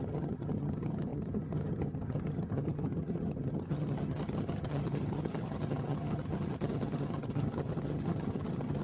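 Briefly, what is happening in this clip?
Steady low rumble of a moving car, its road and engine noise mixed with wind buffeting the microphone.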